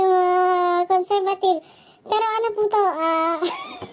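A high-pitched voice singing in long held notes. It holds one steady note for about a second, then a few short notes, pauses around the middle, and sings another long held note.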